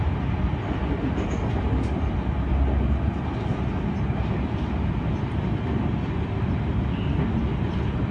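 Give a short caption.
Senboku Rapid Railway 7020 series electric train running at speed, heard from inside the front cab: a steady rumble with the wheels clicking over points and rail joints.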